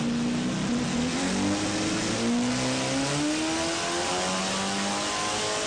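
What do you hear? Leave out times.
Air-cooled VW Type 1 flat-four on an engine dyno, making two full-throttle pulls.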